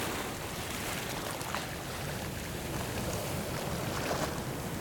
三貂角, New Taipei City - Sound of the waves
Sound of the waves
Zoom H6 XY mic+ Rode NT4
New Taipei City, Taiwan, 21 July 2014